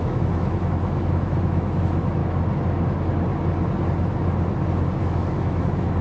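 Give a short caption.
Steady low hum of a ship's engine and machinery, an even drone with constant undertones that does not change.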